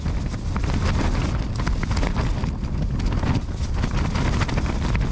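Storm-force wind battering a collapsed tent, its fabric pressed down over the occupant and flapping in a rapid crackle, over a heavy low rumble of gusts hitting the microphone.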